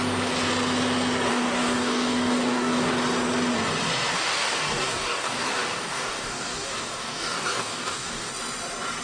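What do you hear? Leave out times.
Oxy-acetylene gas welding torch hissing as it welds a car's exhaust pipe to the muffler.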